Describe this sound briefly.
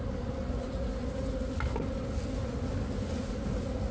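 Honeybees buzzing steadily around their opened nest as it is smoked. A few short knocks.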